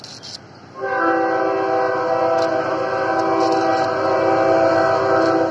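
Air horn of an HXN5 diesel locomotive hauling a freight train, sounded in one long steady blast that starts sharply about half a second in and cuts off near the end: a warning as the train approaches.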